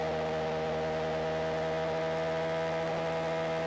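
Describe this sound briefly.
Benelli TNT 125's single-cylinder four-stroke engine and exhaust running at steady throttle while riding. The pitch slowly rises as the bike pulls through a gear.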